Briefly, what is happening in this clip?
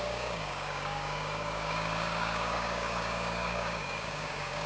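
Yamaha R6 inline-four engine running at low revs as the bike rolls slowly.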